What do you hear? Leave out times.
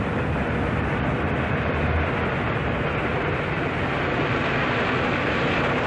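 A car driving fast toward the listener.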